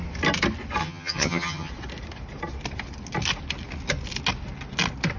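Irregular light clicks and rustles as a car's wiring harness and its connectors are handled and worked loose from the cable loom by hand.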